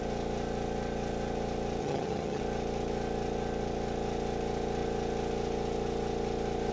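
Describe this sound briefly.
Makita MAC2400 air compressor's oil-lubricated pump running steadily, filling its tank as the pressure climbs toward cut-out.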